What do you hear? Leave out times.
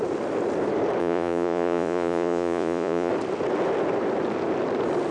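Boat engine running steadily, an even hum with no change in pace.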